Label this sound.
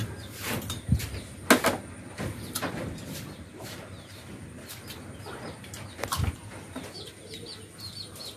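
tableware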